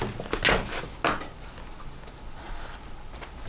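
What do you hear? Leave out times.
Leather being hand-stitched: thread drawn through punched holes in the leather, with a few short sharp rasping pulls among soft rustling of the leather under the hands.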